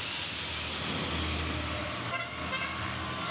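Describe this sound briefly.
Road traffic: a continuous rush of engine and tyre noise with vehicle horns sounding now and then.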